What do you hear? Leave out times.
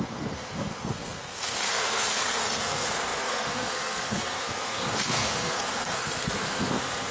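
Honey bee swarm in the air.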